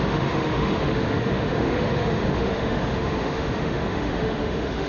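Airbus A340-600's four Rolls-Royce Trent 500 jet engines running at taxi power: a steady rumbling rush with a faint held whine.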